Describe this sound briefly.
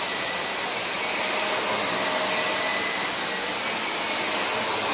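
Shark upright vacuum cleaner running steadily on carpet: a constant rushing of air with a high whine that wavers slightly in pitch as it is pushed back and forth.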